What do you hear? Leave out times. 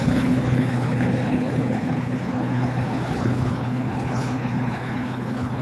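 Street traffic.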